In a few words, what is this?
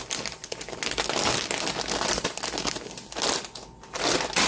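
plastic packaging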